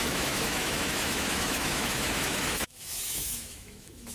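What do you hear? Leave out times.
Heavy rain and hail pelting an open balcony: a dense, steady hiss with scattered sharp ticks of hailstones.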